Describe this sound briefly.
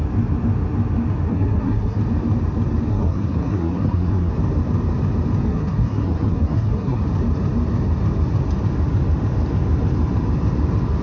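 BED-30 class diesel-electric locomotive standing at a platform, its engine running with a steady low drone.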